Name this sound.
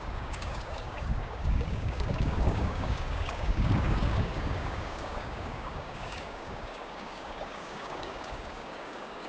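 wind noise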